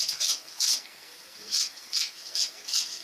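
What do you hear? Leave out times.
Hands pressing and patting minced meat flat on buttered aluminium foil.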